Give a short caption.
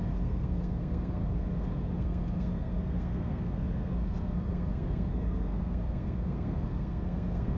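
Steady airliner cabin noise on the descent into landing: jet engines and rushing air as a continuous low rumble.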